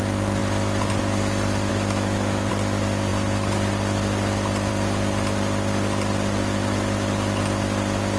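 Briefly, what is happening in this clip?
Steady electrical hum.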